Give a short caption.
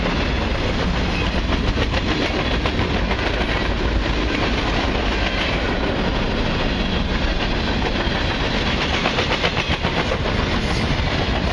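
Mixed freight train's covered hoppers and boxcars rolling past with a steady rumble, steel wheels clacking over rail joints.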